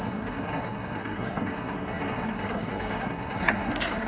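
Steady low room hum, with a single light tap about three and a half seconds in as drawing tools are handled on the paper.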